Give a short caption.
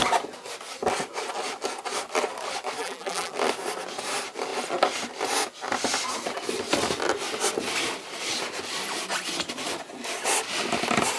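A hand-held blade cutting through the wall of an expanded polystyrene (thermocol) box, a rough scraping rasp in many quick short strokes.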